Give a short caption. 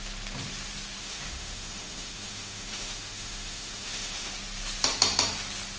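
Cauliflower, potato and a masala paste frying in mustard oil in black iron kadhais, a steady sizzle. A spatula stirs and scrapes in the masala pan.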